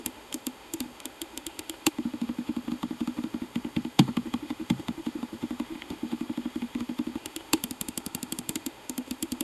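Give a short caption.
Buttons of an Elephant Sasquatch (WEM-1021) gaming mouse clicked rapidly and repeatedly right next to a microphone, in fast runs with short pauses between them. These are its quiet switches, sold as more silent than traditional Omron switches.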